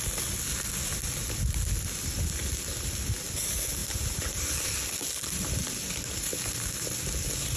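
Skewered meat sizzling over a bed of glowing charcoal, a steady hiss with occasional sharp pops and crackles. It cuts off abruptly near the end.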